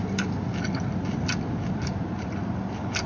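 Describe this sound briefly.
Crunchy red hard-shell taco (Taco Bell Volcano taco) being bitten and chewed: scattered sharp crunches.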